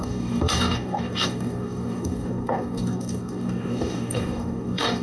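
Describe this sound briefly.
Food being picked apart by hand on a ceramic dinner plate, with about five short clicks and clinks of fingers and food against the plate.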